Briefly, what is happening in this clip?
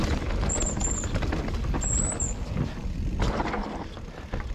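A mountain bike ridden down a dirt trail: a continuous heavy rumble and rattle of tyres and bike over the ground, with short high squeals several times.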